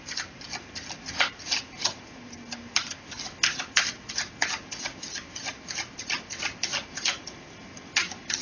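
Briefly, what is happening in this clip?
A deck of tarot cards being shuffled by hand: an irregular run of quick, light card clicks and slaps as packets of cards are pulled and dropped, some in quick clusters.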